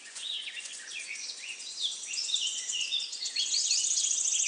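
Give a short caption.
Birds chirping and singing in several bursts of rapid high chirps and whistled notes.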